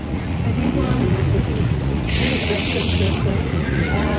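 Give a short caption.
Several people talking at a distance, their chatter running on over a steady low hum.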